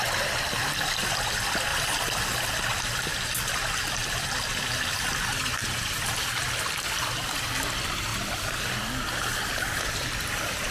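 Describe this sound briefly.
The Lorze river flowing steadily.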